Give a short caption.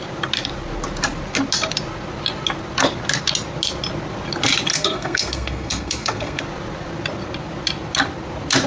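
Hand tools and metal parts of a TVS Apache RTR 160 4V engine clicking and clanking as the engine is dismantled: many irregular sharp metallic clicks, some in quick clusters, with ratchet-like clicking.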